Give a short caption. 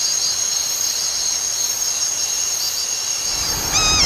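Steady high-pitched chorus of insects.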